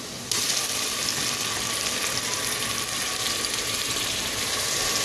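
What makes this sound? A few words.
frying food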